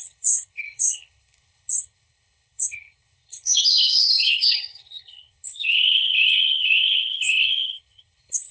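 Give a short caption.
Birds chirping and singing in short, high warbling phrases, several calls overlapping, with brief pauses between the spells.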